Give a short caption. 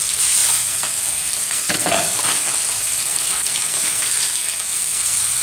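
Sliced green chillies and aromatics sizzling in hot oil in a wok, a steady frying hiss. A metal spatula stirs them, scraping and knocking against the wok now and then.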